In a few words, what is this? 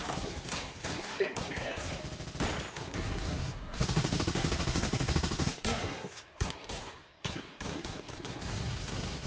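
gunfire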